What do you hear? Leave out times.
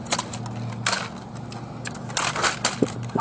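Scattered clanks and rattles, a few sharp clicks in a row, from a plastic garden cart being pulled over grass and an aluminium walker being moved alongside it, over a steady low hum.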